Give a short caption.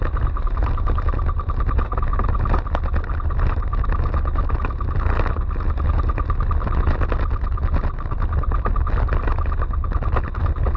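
Small outrigger fishing boat's engine running steadily under way, a continuous low drone with a steady whine on top, over wind and wave noise.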